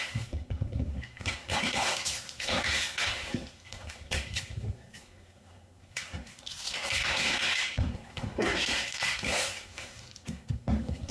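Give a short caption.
A Rhodesian Ridgeback nosing and pushing a plastic Wobbler treat dispenser across a wooden floor: the toy knocks over and rocks on the boards, mixed with the dog's sniffing.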